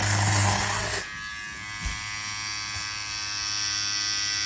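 Rovra hair trimmer with zero-gapped blades running with a steady electric buzz. For about the first second it cuts through hair with a dense rasping hiss, then it keeps running off the hair.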